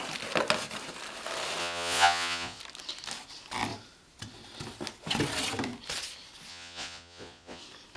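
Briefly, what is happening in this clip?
A cardboard shipping box being opened by hand: packing tape cut with a knife and torn away, flaps and cardboard scraping and rustling, in a string of irregular rasps and knocks.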